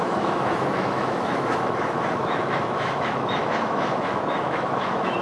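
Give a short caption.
Narrow-gauge train running.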